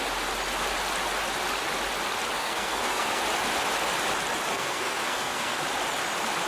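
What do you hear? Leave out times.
Shallow rocky river rushing over stones and around mossy boulders: a steady, even rush of water that swells a little for a moment late on.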